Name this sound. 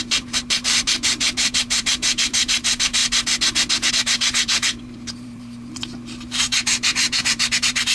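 sanding block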